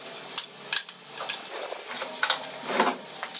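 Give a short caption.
Metal spoons and forks clinking and scraping against ceramic plates and soup bowls during a meal, in scattered sharp clicks.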